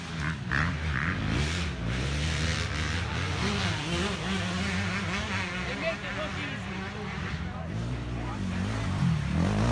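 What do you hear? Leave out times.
Dirt bike engines revving hard as riders work through a rough trail section, the pitch rising and falling again and again with throttle changes.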